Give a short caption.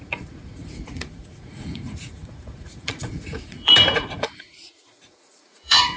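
Metal tooling being set up on a crankshaft bearing sleeve: light handling clicks.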